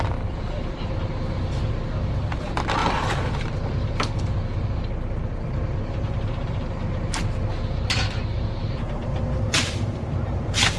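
Fishing boat's engine running with a steady low drone, with scattered sharp knocks and clatters on deck; the loudest two come near the end.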